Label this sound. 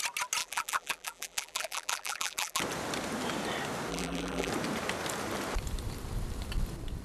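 cooking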